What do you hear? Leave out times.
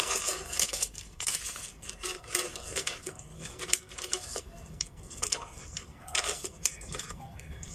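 Folded paper banknotes being pulled out through the jagged, cut-open top of a thin tin can: irregular rustling and scraping of paper against metal, with the can knocking and rattling as it is handled.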